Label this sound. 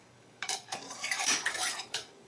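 wood lathe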